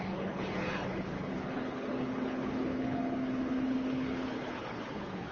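Visitor tram train's tow-truck engine running as it pulls past, a steady low hum over even background noise, with a second engine tone holding for a few seconds in the middle.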